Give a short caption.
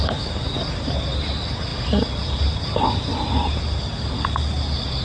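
Steady insect chirring, held on two high pitches throughout.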